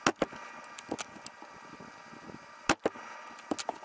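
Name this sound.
air rifle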